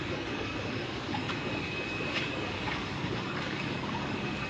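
Steady bubbling and hiss of aquarium aeration from a sponge filter, with a faint steady high whine and a low hum underneath.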